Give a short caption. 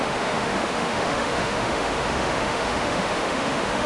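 A river in spate, brown with floodwater, rushing fast and turbulent through a stone-walled channel: a steady, unbroken sound of churning whitewater.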